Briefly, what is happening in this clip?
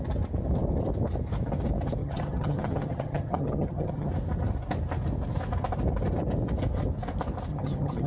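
Steady rumble of a moving ferry mixed with wind buffeting the microphone on the open deck, with no horn or whistle sounding.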